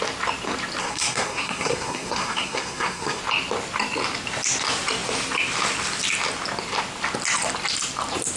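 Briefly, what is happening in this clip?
Close-up chewing and wet mouth sounds of someone eating bakso meatballs in spicy soup, with a wooden spoon and fork knocking in a ceramic bowl.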